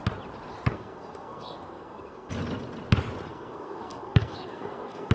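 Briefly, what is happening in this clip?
Basketball bouncing on an asphalt street.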